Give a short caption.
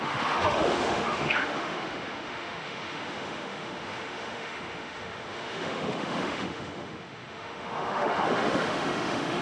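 Ocean waves surging and washing over a rock ledge, rising and falling in three main surges.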